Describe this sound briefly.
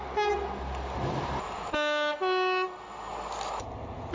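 Several British diesel passenger trains sounding two-tone horns, short blasts each pairing a higher note with a lower one, repeated many times across different trains. The rumble of the approaching trains fills the gaps between the blasts.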